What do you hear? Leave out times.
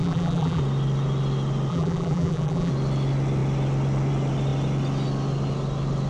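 Helicopter cabin noise in flight: a loud, steady drone of engine and rotors, dominated by a strong unchanging low hum, with a faint high whine wavering above it.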